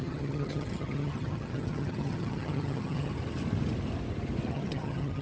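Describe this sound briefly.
Steady low rumble of street traffic: motorcycle and tricycle engines running close by.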